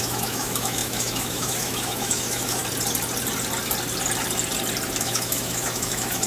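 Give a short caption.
Aquarium water running and bubbling steadily, a continuous trickle from the tank's filter and aeration, with a low steady hum underneath.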